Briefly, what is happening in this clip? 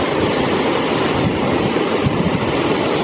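Ocean surf breaking on a sandy beach, a steady wash of waves, with wind buffeting the microphone.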